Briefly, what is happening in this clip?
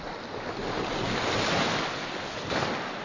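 Small sea waves breaking and washing over a pebble beach.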